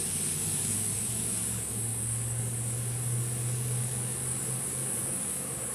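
A distant engine droning, swelling for a few seconds and then fading, over a steady high hiss.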